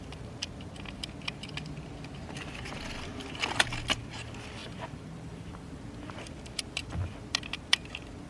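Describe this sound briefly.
Scattered light clicks and rattles of a plastic dashboard climate-control panel and its small bulb sockets being handled and twisted.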